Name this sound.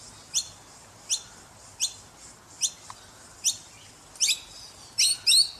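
noisy miner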